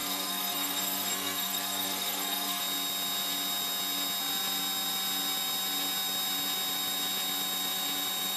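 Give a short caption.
Steady electrical hum with several thin, high whining tones over a faint hiss and a faint, evenly pulsing low tone.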